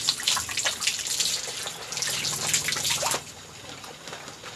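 Water running from a garden hose and splashing onto hands and wet concrete in irregular spatters. The splashing drops away about three seconds in.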